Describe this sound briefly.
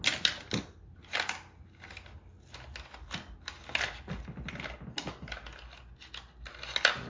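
An irregular run of sharp clicks and taps from small hard objects being handled.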